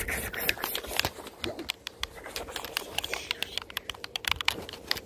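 Keyboard typing: a run of uneven key clicks, several a second.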